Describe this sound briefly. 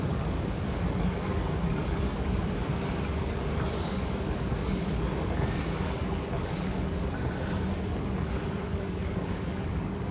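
Westinghouse escalator running, heard from on the moving steps: a steady low rumble with a constant hum.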